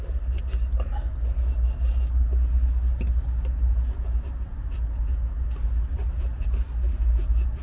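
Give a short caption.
Knife blade scraping down a wooden stick, shaving thin curls for a feather stick, in short strokes at irregular intervals. A steady low rumble runs underneath and is the loudest thing heard.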